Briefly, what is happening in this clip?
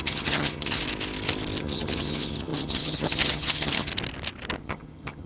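Motorcycle engine running at low revs.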